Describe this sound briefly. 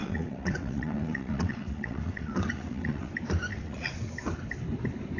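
A car driving slowly through floodwater, heard from inside the cabin: a steady low rumble of engine and tyres with water swishing.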